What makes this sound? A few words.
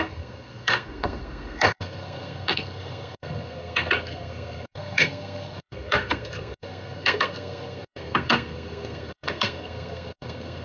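objects set down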